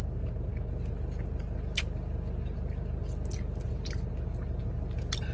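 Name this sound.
chewing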